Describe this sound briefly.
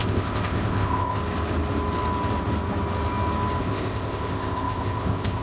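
Diesel locomotive cab noise while running: steady engine rumble and wheels on rail with a few faint clicks.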